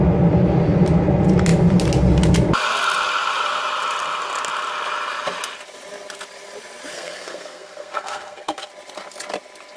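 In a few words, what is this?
kitchen appliance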